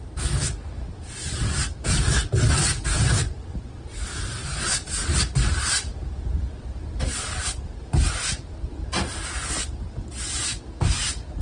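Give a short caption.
Paintbrush bristles swept across the cabinet floor: a series of short scratchy brush strokes with brief pauses between them.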